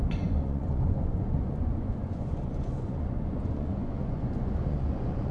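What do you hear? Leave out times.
Steady low road and engine rumble of a car driving, heard inside the cabin, with a few faint ticks.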